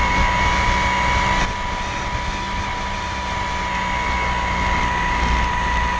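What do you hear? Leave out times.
Model airplane's motor and propeller heard from a camera on board: a steady high whine with small shifts in pitch, over wind rush.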